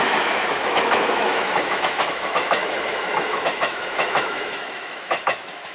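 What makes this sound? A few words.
train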